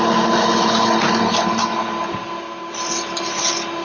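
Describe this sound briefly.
HP printer running as it prints a page.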